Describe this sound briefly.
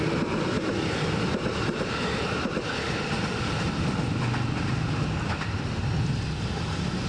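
A KRL Commuterline electric commuter train passing close by, its wheels clattering steadily along the rails.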